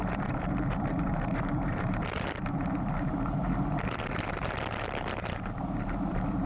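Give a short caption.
Steady engine and road noise of a running motor vehicle, a constant low hum under a broad rushing noise.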